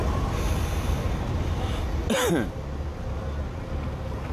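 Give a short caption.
Steady low rumble of street traffic.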